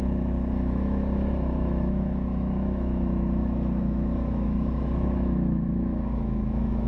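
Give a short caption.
Polaris Sportsman XP 1000's twin-cylinder engine running through its stock exhaust under steady throttle on the trail, with three brief throttle lifts.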